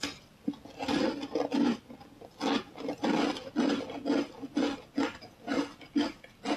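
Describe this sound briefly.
Close-miked chewing of a green-powder-dusted piece of food.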